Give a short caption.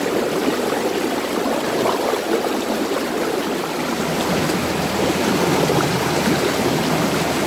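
Shallow stream rushing steadily over rocks.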